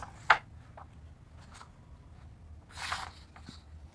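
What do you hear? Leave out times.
Paper pages of a printed exam question booklet being turned and handled.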